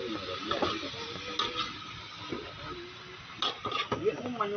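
Metal spatula scraping and clinking against a large metal wok as cassava leaves and pork are stir-fried. About five sharp clinks stand out over a light sizzle.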